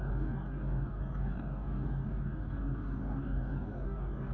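CNC lathe turning a metal part under flood coolant: a steady, dense machine noise with a low hum from the running spindle, mixed with coolant spray.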